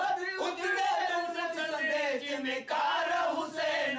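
Men's voices singing a devotional naat together without instruments, in long drawn-out, wavering phrases.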